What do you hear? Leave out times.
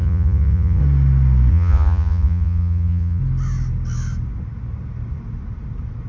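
Exhaust of a 9th-generation Honda Civic Si with a Yonaka 3-inch exhaust and catless downpipe, running loud and low.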